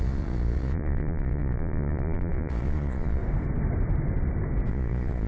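Loud, steady low rumbling noise, heaviest in the deep bass, with no distinct events; it gets louder at the start and holds at that level.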